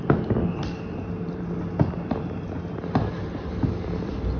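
Fingers mixing biryani rice with egg curry on a ceramic plate: soft squishing, with a few light clicks against the plate.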